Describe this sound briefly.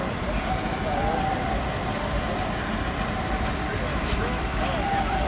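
Steady low outdoor rumble with faint voices talking in the distance.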